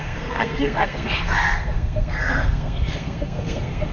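A bird calling in short calls, two or three times, over a steady low rumble.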